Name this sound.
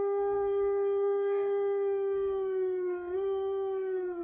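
dog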